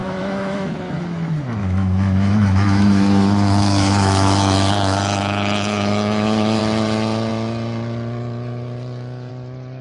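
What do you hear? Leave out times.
Rally cars at full throttle on a gravel stage, one after the other.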